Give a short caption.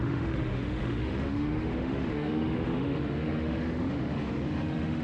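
Kawasaki KX450F single-cylinder four-stroke supermoto engine running hard under race acceleration, its pitch climbing and dropping again and again as the rider shifts gears and rolls off for corners.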